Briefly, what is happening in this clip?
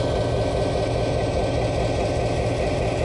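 EMD GP9 diesel-electric locomotive's two-stroke diesel engine idling with a steady, even beat.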